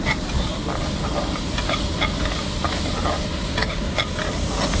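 A steel ladle stirring and scraping chopped onions and capsicum frying in oil in a steel kadhai, with a steady sizzle and frequent short clinks of the ladle against the pan. A steady low rumble runs underneath.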